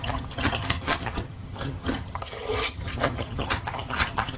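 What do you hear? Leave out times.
Close-miked eating sounds of thick-cut raw salmon and thinly sliced onion in cream sauce being chewed.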